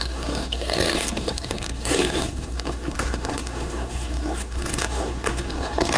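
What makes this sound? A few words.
scissors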